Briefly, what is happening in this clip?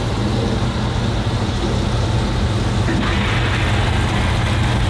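Breaded panfish fillets sizzling in hot oil in a skillet.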